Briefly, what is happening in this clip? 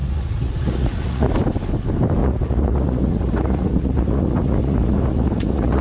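Fishing boat running at sea: a steady engine drone mixed with wind buffeting the microphone and the rush of the wake.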